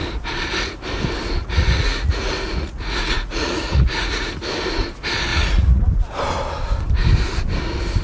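A hiker's heavy panting on a steep stair climb, breathing hard through a face mask in quick, even breaths about two a second, with occasional low thumps.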